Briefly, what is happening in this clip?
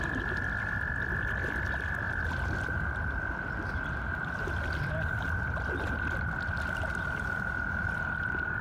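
A continuous animal trilling chorus at a steady high pitch, with several voices at slightly different pitches overlapping and taking over from one another, over a low rumble.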